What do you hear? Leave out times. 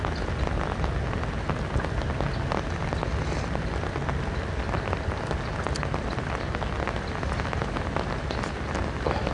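Steady rain falling on a river's surface: an even hiss dotted with many small drop ticks.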